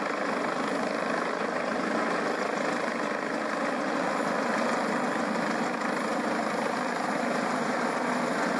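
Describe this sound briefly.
Medical helicopter's rotors and engines running steadily as it flies in on its landing approach.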